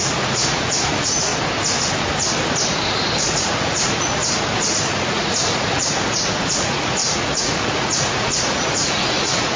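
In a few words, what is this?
animal call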